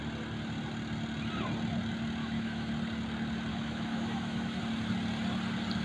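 Water truck's engine idling with a steady low hum, while hoses from its tanks spray water onto roadside plants.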